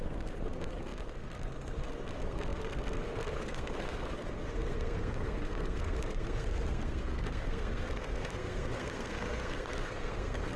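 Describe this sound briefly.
Hero Xpulse 200 motorcycle's single-cylinder engine running under way, its pitch drifting slightly up and down with the throttle, half buried under loud, steady wind rumble and rain noise on the rider's microphone.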